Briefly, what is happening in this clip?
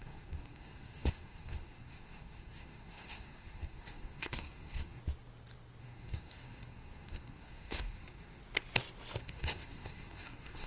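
Scattered light taps, clicks and rustles as a small papillon dog noses and paws at a laptop screen close to the microphone.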